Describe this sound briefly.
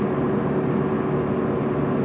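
MCI D4500CL coach cruising at steady highway speed, heard from inside the cabin: the Cummins ISM inline-six diesel and Allison B500R automatic transmission running at a constant pitch with a steady tone, under tyre and road noise.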